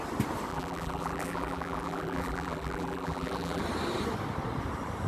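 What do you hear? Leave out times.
Bus Éireann ADL Enviro400ER Cummins hybrid double-decker running while stopped, a steady rumble with traffic noise around it.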